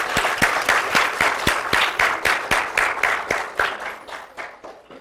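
Applause. One pair of hands claps close by at about four claps a second over lighter clapping from the room, and it dies away about five seconds in.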